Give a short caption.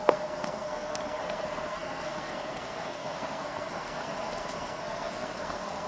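Golf cart driving along a gravel road: a steady noise of tyres on gravel.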